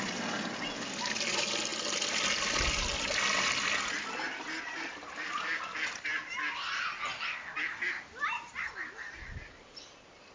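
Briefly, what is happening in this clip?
Juice poured from a large aluminium pot into a galvanized metal tin.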